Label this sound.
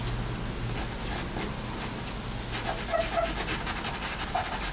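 pastel pencil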